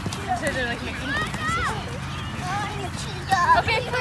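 Young children's high-pitched voices calling and chattering in short bursts, loudest near the end, with light taps of soccer balls being dribbled on grass.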